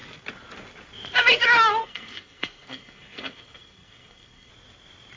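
A person's voice: one brief, wavering wordless cry about one and a half seconds in, over a faint hiss. A thin, steady high-pitched whine joins it and carries on after.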